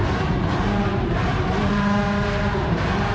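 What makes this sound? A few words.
motorcycle engine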